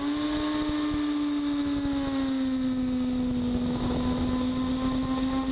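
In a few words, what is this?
CNC spindle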